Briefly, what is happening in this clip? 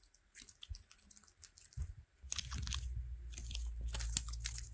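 A Eurasian red squirrel gnawing a pine cone up close, with dense, irregular crunching as it bites off scales to get at the nuts.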